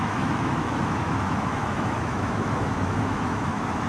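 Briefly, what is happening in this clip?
A steady rumble and hiss of outdoor background noise.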